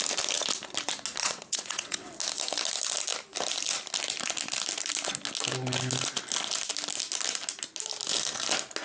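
Thin clear plastic packaging crinkling and rustling in irregular bursts as hands handle it and open it to take out an earring card.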